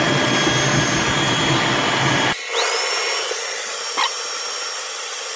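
Tineco Floor One S3 cordless wet-dry vacuum running in its dock during a self-cleaning cycle: a steady motor and suction rush that stops abruptly about two and a half seconds in. A quieter high whine then rises and holds, with a single click.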